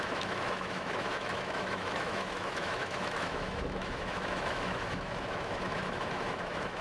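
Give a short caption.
Heavy rain falling on a car's windscreen, heard from inside the car.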